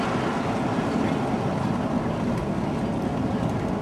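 Steady road and engine noise of a moving vehicle, heard from inside its cabin.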